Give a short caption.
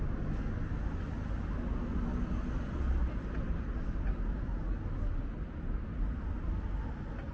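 Road traffic at a busy city junction.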